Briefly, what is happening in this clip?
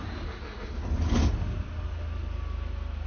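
Volvo bus diesel engine being started.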